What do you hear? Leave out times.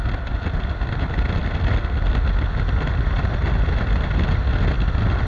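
Honda NC750X's parallel-twin engine running at road speed, picked up by a camera mounted on the bike, mixed with a steady rushing noise.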